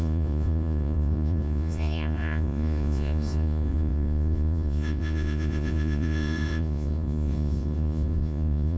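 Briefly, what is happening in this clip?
Steady low road and engine rumble inside a Maruti Suzuki Ciaz driving at highway speed.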